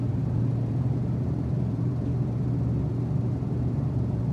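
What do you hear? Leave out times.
Fan noise: a steady low hum with an even rush of air, unchanging throughout.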